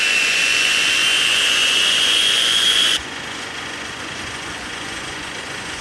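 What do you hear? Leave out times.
The twin Rolls-Royce Viper turbojets of a Soko J-22 Orao whining as the jet taxis.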